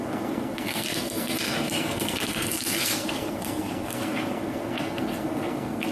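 Crisp crunching of a fresh lettuce-leaf wrap being bitten and chewed. A dense run of crackles comes about half a second in and lasts about two seconds, then slower, sparser crunches follow.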